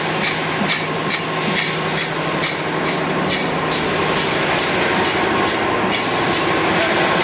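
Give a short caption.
Spiral paper tube winding machine running, paper strips winding onto the steel mandrel.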